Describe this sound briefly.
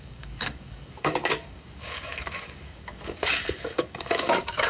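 Hands squeezing and kneading slime, with wet squishing and crackling and sharp clicks from plastic bottles and containers.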